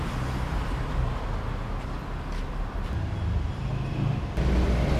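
Street traffic: a motor vehicle's engine running steadily under general road noise. The sound changes abruptly near the end.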